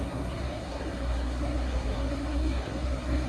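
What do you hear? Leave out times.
Heavy diesel machinery running steadily: the engines of a waste material handler and a primary waste shredder, with a low hum and several steady tones.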